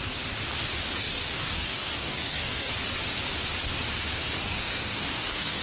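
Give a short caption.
Steady rain falling, an even hiss.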